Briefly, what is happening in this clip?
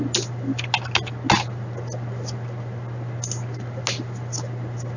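Typing on a computer keyboard: faint, irregular keystrokes in short runs with pauses, over a low steady hum.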